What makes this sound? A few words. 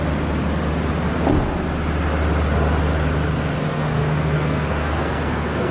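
car engine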